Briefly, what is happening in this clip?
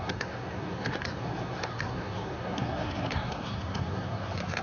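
Morakniv 106 sloyd knife paring alder.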